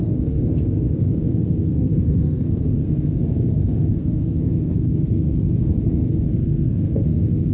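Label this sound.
engine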